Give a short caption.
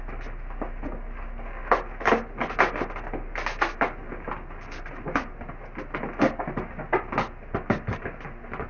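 A 260 latex modelling balloon being handled and bent into shape, the latex rubbing and squeaking against itself and the hands in many short, irregular squeaks and scrapes.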